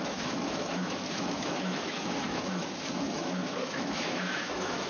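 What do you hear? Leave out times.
Packing machine running at speed.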